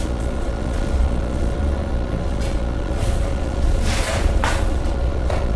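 Hydraulic waste press running with a steady hum, its power unit droning underneath. Short hissing, rustling rushes come about three and a half seconds in as the bagged powdery waste is crushed.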